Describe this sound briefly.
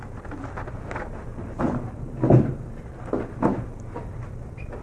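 Classroom room tone with a steady low hum, broken by a few soft thuds and knocks of students and desks shifting.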